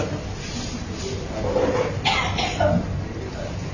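A person coughing: a few short coughs close together about two seconds in, with low voices around them.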